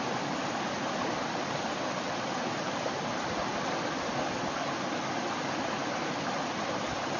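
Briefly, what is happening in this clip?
Stream flowing over rock slabs and small cascades: a steady, even rush of water.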